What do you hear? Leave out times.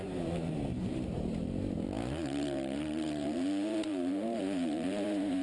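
Kawasaki motocross bike's engine revving hard around a dirt track, its pitch rising and falling again and again as the rider accelerates, shifts and backs off, with scattered clattering.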